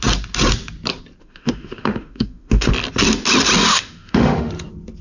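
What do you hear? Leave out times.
Tools and a plastic generator access panel being handled: scattered knocks, clicks and rattles.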